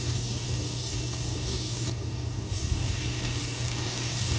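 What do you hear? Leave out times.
Food sizzling in a frying pan on the stove.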